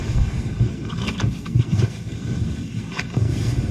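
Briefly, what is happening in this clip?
Wind buffeting the microphone as an uneven low rumble, with handling noises over it.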